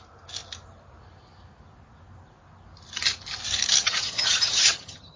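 Small metal hand tools clattering and rattling as they are handled: a few light clicks near the start, then a dense burst of jangling about two seconds long a little past the middle.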